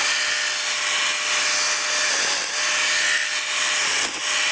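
King 18 V cordless one-handed mini chainsaw with an 8-inch bar running flat out and cutting thin branches, its motor pitch sagging briefly twice as the chain bites through the wood.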